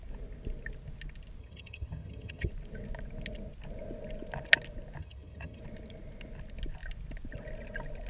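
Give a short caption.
Water heard from underwater in a shallow reef tide pool.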